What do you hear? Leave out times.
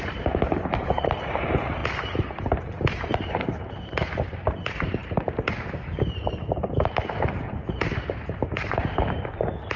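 Fireworks going off all around: a steady stream of sharp pops and bangs, some with crackle.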